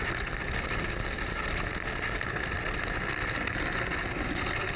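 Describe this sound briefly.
OO gauge model train running along its track, heard from a camera riding on the train: a steady motor whine with a rapid patter of wheel and rail clicks.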